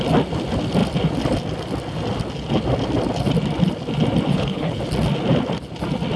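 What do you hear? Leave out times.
Wind rushing over the microphone of a camera mounted on a moving road bike, with rumbling road and tyre noise and small knocks from the bike.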